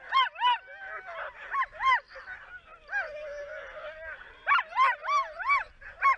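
Harnessed racing dogs yelping in quick, high-pitched series, with a drawn-out whine about two and a half seconds in: the eager noise of skijor dogs straining to be let go at a race start.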